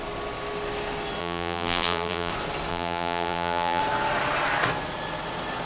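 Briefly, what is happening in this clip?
Fendt 724 Vario tractor's six-cylinder diesel running steadily while it pulls a working Grimme SE 150-60 potato harvester.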